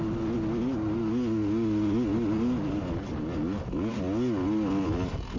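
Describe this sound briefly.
Dirt bike engine revving up and down continuously as the throttle is worked on a steep, rough trail climb.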